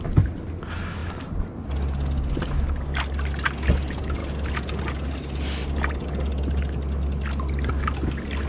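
Water slapping and gurgling against the hull of an inflatable boat, with scattered small knocks and clicks. A steady low rumble sets in about one and a half seconds in.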